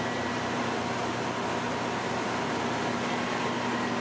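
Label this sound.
fire truck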